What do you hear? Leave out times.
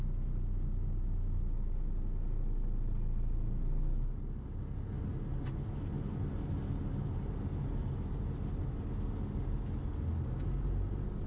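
Tatra Phoenix 6x6 truck's diesel engine running as it drives slowly across the field, a steady low drone heard from inside the cab.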